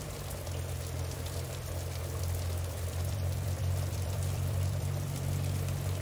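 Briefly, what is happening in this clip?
Heavy rain pouring down, a steady hiss of drops, over a steady low hum.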